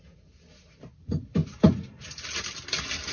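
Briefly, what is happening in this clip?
Scattered clinks and knocks of a tool working the oil filter loose on a marine diesel engine.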